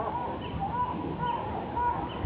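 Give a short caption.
A troop of Japanese macaques calling: many short, arched, coo-like calls overlap in a continuous chorus, with a few higher chirps among them.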